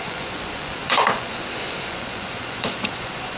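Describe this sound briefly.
Plastic push buttons on a Mr. Coffee FTX41CP programmable coffee maker's control panel being pressed. They make a series of sharp clicks at irregular intervals, sometimes two or three in quick succession, as the settings are programmed.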